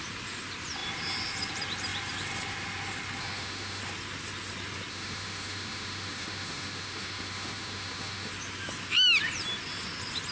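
A black-tailed prairie dog gives one short, sharp call about nine seconds in, rising then falling in pitch. Under it runs a faint, regular high ticking.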